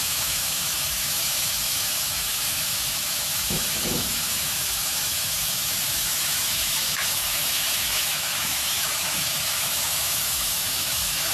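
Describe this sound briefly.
Cubed pork belly and chopped aged kimchi sizzling in perilla oil in a pot while being stir-fried with a spatula, with a few sharp clicks of the spatula against the pot.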